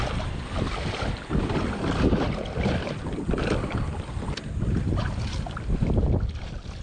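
Wind rumbling on the microphone, with shallow water sloshing and splashing around a stand-up paddle board as it is paddled off the beach.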